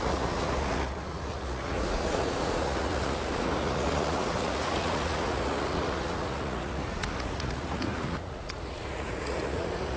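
Ocean surf breaking and washing over rock ledges, a continuous rushing that swells and eases, with wind rumbling on the microphone.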